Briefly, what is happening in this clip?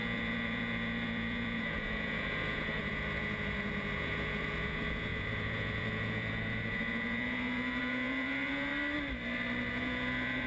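Honda CBR1000RR inline-four engine running at speed, heard from an onboard camera with steady wind rush.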